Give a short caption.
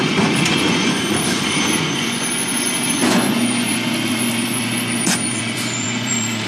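Rear-loader garbage truck's diesel engine running, with the hopper being loaded by hand and repeated sharp bangs and knocks as bins are tipped and trash is packed.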